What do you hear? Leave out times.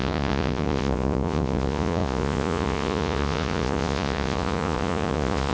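Kawasaki Ninja ZX-10R inline-four engine running under way, buried in heavy wind rush on the microphone.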